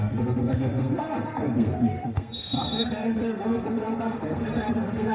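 Crowd chatter and talk throughout. About halfway through comes a short referee's whistle blast signalling the serve, and near the end a single sharp slap as the volleyball is served.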